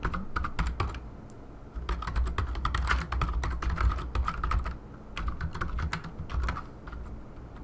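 Typing on a computer keyboard: quick runs of key clicks broken by a few short pauses.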